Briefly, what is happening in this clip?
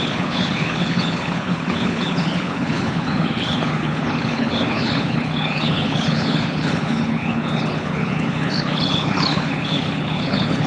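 Small birds chirping in many quick, short calls over a steady low hum.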